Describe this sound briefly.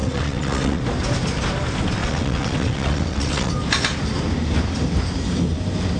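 Old wooden electric tram running on its rails: a steady low rumble with the car body rattling and the wheels clattering and knocking over the track.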